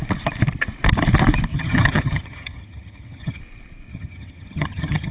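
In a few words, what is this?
mountain bike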